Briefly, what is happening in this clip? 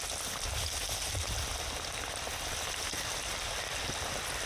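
Crumb-coated fish fingers sizzling and crackling in hot oil in a steel karahi as they go in to deep-fry.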